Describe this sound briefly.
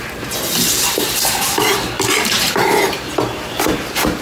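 Chef's knife chopping tomatoes and jalapeño peppers on a wooden cutting board.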